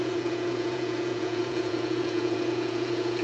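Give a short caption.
Harbor Freight 34706 wood lathe running at a steady speed, spinning a wooden workpiece held in a Nova chuck; its motor and drive hum evenly at one pitch throughout.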